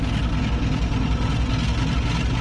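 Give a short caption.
Diesel engine of a GE GEU-40 (ES43ACi) diesel-electric locomotive running steadily, a loud continuous sound with steady low tones.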